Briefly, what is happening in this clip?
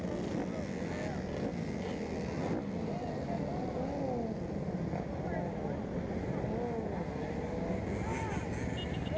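Several dirt bike engines running and revving close by, many overlapping rises and falls in pitch.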